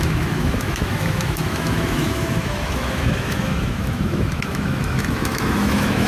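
Steady road-traffic rumble with some wind on the microphone, and a few light clicks as clear plastic lids are pressed onto plastic drink cups.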